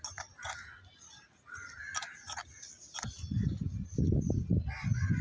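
Crows cawing repeatedly in short calls. About three seconds in, a loud low rumble sets in and becomes the loudest sound.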